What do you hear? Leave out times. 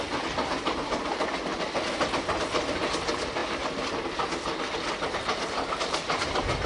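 Steam locomotive working hard as it hauls a long train of loaded sugar-cane wagons: a rapid run of exhaust beats over the rattle and clatter of the wagons on the track.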